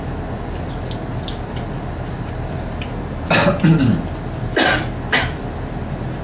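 A woman coughing: a throaty, throat-clearing cough about three and a half seconds in, then two short, sharp coughs about a second later.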